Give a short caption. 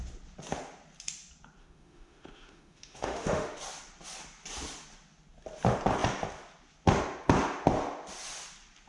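Irregular knocks and scrapes as the plastic sprocket cover and small parts of an engine chainsaw are handled, set down on cardboard and scraped free of packed sawdust and dirt.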